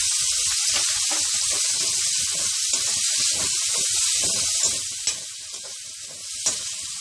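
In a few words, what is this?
frying onions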